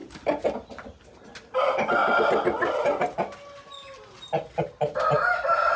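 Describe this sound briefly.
Roosters crowing in turn, about seven crows in all, each drawn out and ending in a falling tail, with short clucking sounds in the gaps between them.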